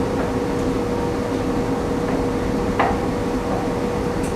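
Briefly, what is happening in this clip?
A few light clicks and knocks as parts are handled on a Porsche Cayman S engine.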